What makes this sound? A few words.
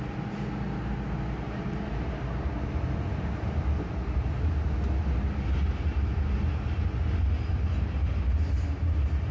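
metro train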